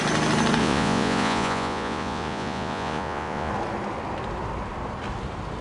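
An engine or motor running steadily with a low hum, a little louder in the first couple of seconds and then settling.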